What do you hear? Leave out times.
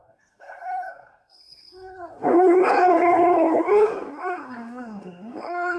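Several Alaskan malamutes howling. A few long wavering howls come first.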